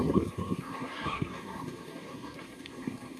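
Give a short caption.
Indistinct voices of people talking outdoors, with a low, uneven rumble on the phone's microphone.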